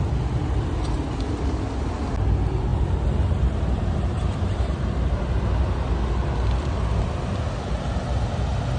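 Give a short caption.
Steady low rumble of road vehicle traffic.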